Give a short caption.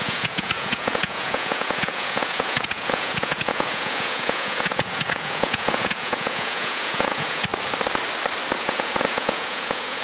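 Fireworks.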